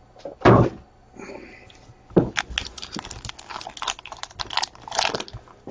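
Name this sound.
plastic wrapper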